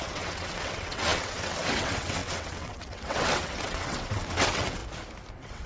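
Blue polyethylene tarp being pulled off a machine and bunched up, crinkling and rustling, with a few louder crackles as it is gathered.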